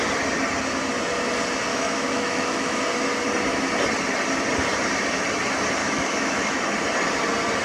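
Vacuum running steadily, sucking air through the VaporChief steam/vacuum hose's extractor nozzle as it is drawn across a wet carpet floor mat: vacuum only, with no steam or water injection.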